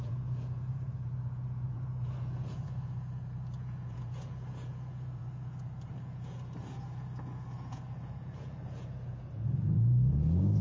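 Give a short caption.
Nissan 350Z's 3.5-litre V6 running steadily at low revs, heard from inside the cabin.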